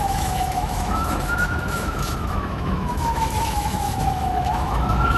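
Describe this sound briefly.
A faint wailing siren.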